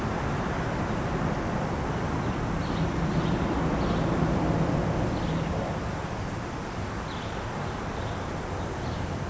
under Glendale Bridge, St. Catharines, ON, Canada - The Twelve | Under Glendale Bridge
The first recording was made with an H2n placed on the ground in the reverberant space under the Glendale Avenue Bridge crossing the Twelve Mile Creek. The site was the west side on a trail maybe 10 meters above creek level (variable because of nearby hydroelectric power generation) and perhaps about the same distance to the underside of the bridge. The second recording is 62 meters away on the pedestrian bridge where I dropped a hydrophone into the water; the current was quite swift. The bridge was built in 1975 replacing a single lane bridge built in 1912 and its story includes local government amalgamation and the rise of shopping centres in North America; the Pen Centre on Glendale Avenue was built in 1958.
Golden Horseshoe, Ontario, Canada, 28 July 2020